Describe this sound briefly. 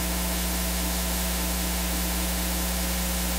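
Steady electrical mains hum, a set of even, unchanging tones over a faint hiss, with no other sound: the microphone was left switched off, so the hammering is not picked up.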